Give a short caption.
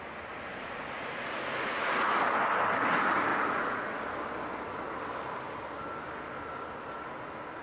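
A road vehicle passing close by.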